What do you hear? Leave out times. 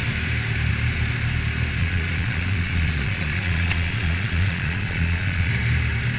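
Yamaha Viper XTX snowmobile's four-stroke three-cylinder engine idling steadily, with no revving.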